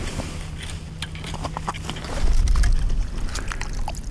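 Ice cleats crunching and scraping on snow-covered ice as feet shift in place, with scattered sharp crunches. A loud low rumble comes in a little over two seconds in.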